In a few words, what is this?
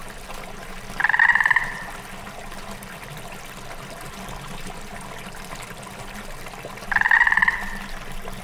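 frog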